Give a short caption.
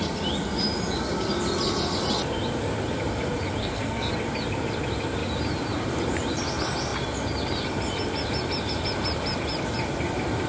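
Outdoor ambience.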